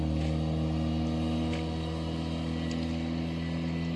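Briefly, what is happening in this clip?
Suzuki outboard motor on a small aluminium boat revving up as the boat pulls away.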